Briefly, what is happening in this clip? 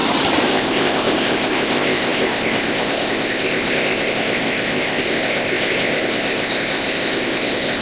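Waterfall crashing onto boulders at close range at its foot: a steady, almost deafening rush of falling water.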